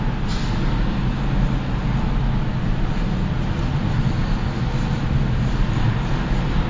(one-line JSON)
{"title": "essen, forum for art and architecture, ventilation - essen, forum for art and architecture, ventilation", "date": "2011-06-09 23:11:00", "description": "Walking down the stairway into the basement of the exhibition place - the humming of the ventilation.\nProjekt - Klangpromenade Essen - topographic field recordings and social ambiences", "latitude": "51.46", "longitude": "7.01", "altitude": "81", "timezone": "Europe/Berlin"}